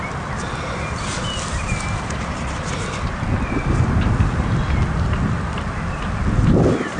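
Gloved hands scraping and rustling through damp soil and grass, digging a coin out of a small hole. The sound gets louder for a moment about six and a half seconds in, and a few faint bird chirps are heard behind it.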